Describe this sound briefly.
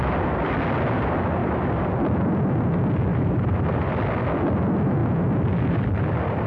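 Howitzers firing in an artillery barrage: heavy blasts that start suddenly and fall away in a long rumble. The firing comes closer together until it runs nearly continuous.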